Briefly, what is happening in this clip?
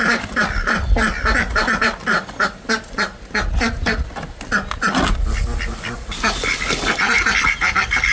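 A flock of domestic geese calling continuously, a dense run of quick repeated calls.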